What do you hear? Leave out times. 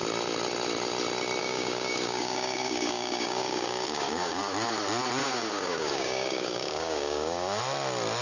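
Echo CS370 two-stroke chainsaw running at full throttle through a log, its engine note wavering up and down as it labours in the cut.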